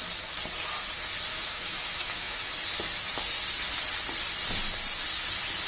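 Green peas, onion and garlic sizzling in butter in a kadai, a steady hiss, while a wooden spatula stirs them with faint scrapes against the pan. The peas are frying until they shrink slightly.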